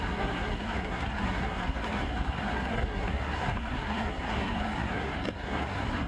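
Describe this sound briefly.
Small racing boat's engine running steadily at speed, one unchanging pitch, with water spray and wind rushing past the microphone.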